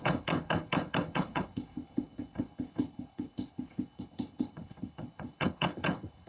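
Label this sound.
clay tapping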